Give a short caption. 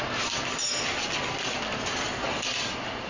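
A few separate sharp clinks and knocks of hard utensils against a work surface during hand candy making.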